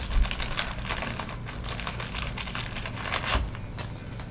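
Crinkling and rustling of trading cards and their plastic wrapping being handled, a dense run of small crackles that stops with a louder rustle about three and a half seconds in.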